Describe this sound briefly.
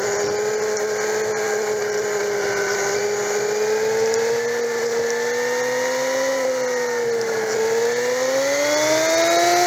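Honda Magna's V4 engine running at freeway speed, a steady drone whose pitch wavers with the throttle.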